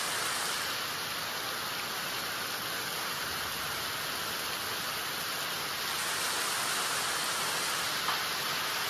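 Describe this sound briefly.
Heavy monsoon rain pouring steadily.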